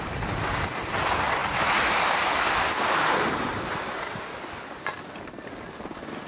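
Skis hissing and scraping over packed snow at speed, mixed with wind rushing over the microphone. Loudest in the middle, then dying away over the last few seconds, with a few faint clicks near the end.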